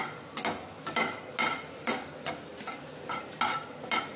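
A steel spoon scraping and clinking against a kadai, about two strokes a second, as whole spices are stirred in warm oil, over a faint sizzle.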